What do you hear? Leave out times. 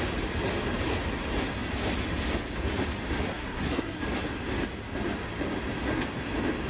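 Freight cars of a long train rolling past at trackside, a steady rumble and clatter of wheels on rail joints.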